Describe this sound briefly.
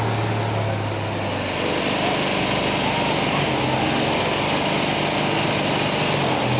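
A vehicle's engine running under load as it is hauled by rope out of deep mud on a steep slope, its pitch rising and falling as it revs.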